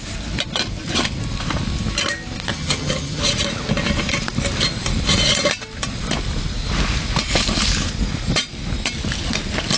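Wood campfire crackling and popping over a low rumble, with the clink and scrape of a metal lid being set onto a cooking pot beside the fire.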